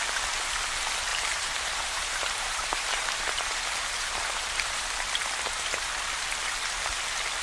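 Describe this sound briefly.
Steady rain falling, with scattered individual drops ticking distinctly on top of the even hiss.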